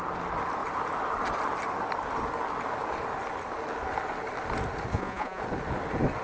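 Steady wind noise on an action camera's microphone while cycling, with heavier low gusts between about four and a half and six seconds in.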